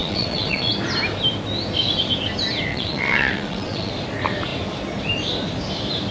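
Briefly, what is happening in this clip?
Wild birds chirping and twittering in many short, overlapping calls over a steady low background hiss of outdoor ambience.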